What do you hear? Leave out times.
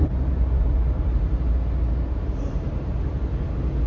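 Engine and road noise heard inside the cab of a Daihatsu Hi-Jet kei van while driving.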